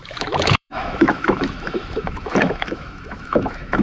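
Small waves slapping and lapping irregularly against the hull of a Sea-Doo Fish Pro jet ski. The sound cuts out completely for a moment just under a second in.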